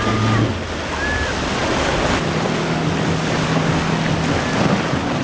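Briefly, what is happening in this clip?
Boat engine hum over the wash of waves, with wind noise on the microphone.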